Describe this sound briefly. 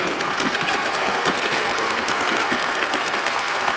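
Hornby LNER W1 'Hush Hush' model steam locomotive running on OO gauge track and hauling Pullman coaches: the whirr of its electric motor and gears over a dense clatter of wheels on rail.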